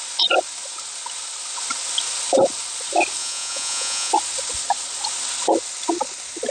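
Fried rice being stir-fried in a stainless steel wok: a steady sizzle, with the metal ladle scraping and knocking against the wok at irregular moments.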